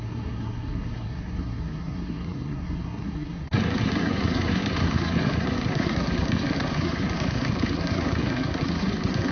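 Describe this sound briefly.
JCB 3CX backhoe loader's diesel engine idling steadily.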